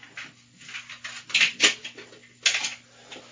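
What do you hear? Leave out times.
A few sharp clicks and knocks.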